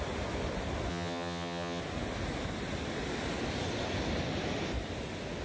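Steady, loud noise of wind buffeting the microphone, mixed with the wash of small waves breaking on a sandy shore.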